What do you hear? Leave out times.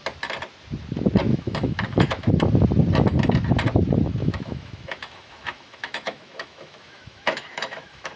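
Hand wrench tightening bolts in a timber frame: a run of sharp metal clicks and knocks in uneven clusters.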